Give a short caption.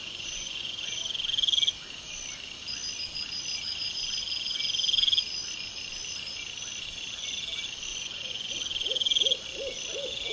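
Night insects chirping.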